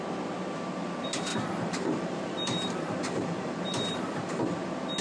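Okuma LB-15II-W CNC lathe's 12-station turret indexing from station to station, a sharp clunk about every two-thirds of a second starting a little over a second in, over the steady hum of the running machine.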